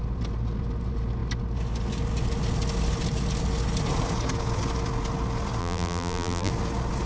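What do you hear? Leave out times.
Tractor engine running steadily while a hydraulic side-arm cutter head mows dry brush on a ditch bank.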